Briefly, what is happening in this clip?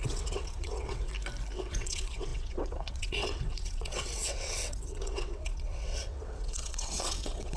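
Close-miked chewing and crunching of spicy green papaya salad and raw greens: a continuous wet, crisp crackle of bites, with a few louder crunches along the way.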